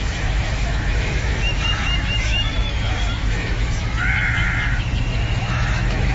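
Birds calling outdoors: a quick run of short high notes about one and a half seconds in, then a harsher call lasting under a second about halfway, over a steady low background hum.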